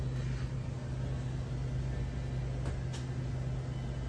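Steady low hum of store machinery, with two faint short clicks about three seconds in.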